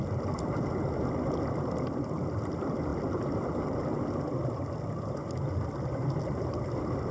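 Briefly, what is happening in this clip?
Underwater noise: a steady low machine rumble carried through the water, with the hiss of air bubbling out of surface-supplied diving helmets.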